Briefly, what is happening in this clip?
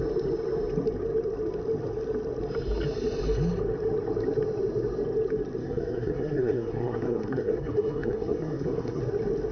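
Scuba diver's breathing through a regulator, heard underwater.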